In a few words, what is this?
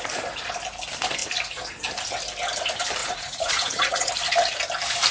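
dripping water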